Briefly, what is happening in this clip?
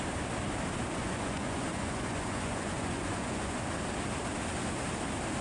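Steady rushing outdoor noise of mountain running water mixed with wind.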